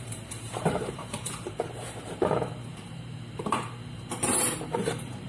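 Plastic seasoning tub knocked and scraped against a plastic mixing basin as dry seasoning mix is tipped out of it: a handful of light knocks, then a longer rustling scrape about four seconds in.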